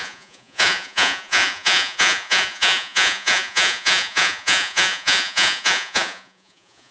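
Hand hammer striking a rusty, torch-heated steel wheel hub: metal-on-metal blows, first a single blow, then a fast, even run of more than twenty at about four or five a second that stops about a second before the end. The blows are the shock method, meant to break the rust seal around a seized bolt.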